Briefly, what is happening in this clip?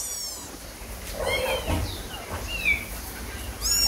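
A young kitten mewing: a string of short, high-pitched cries.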